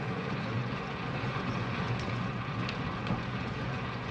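Steady wind rush over an action camera's microphone as a bicycle rides along a paved street, heaviest in the low rumble, with a few light clicks.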